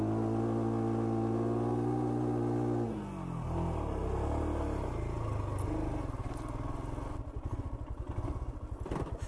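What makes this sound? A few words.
motorcycle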